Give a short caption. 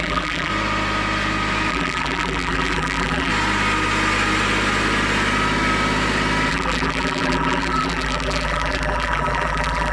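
Compact diesel tractor engine running steadily while the tractor is driven across a field, with a steady faint whine over the engine note.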